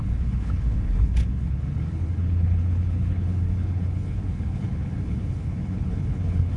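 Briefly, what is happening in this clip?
Car driving slowly, heard from inside the cabin: steady low engine and road rumble.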